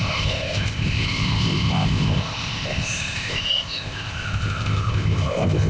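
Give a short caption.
Motorcycle running at low speed with heavy wind noise on the microphone, and many people's voices of a crowd around it.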